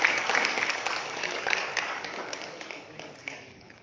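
Audience applauding, with many individual claps, fading away over the last two seconds.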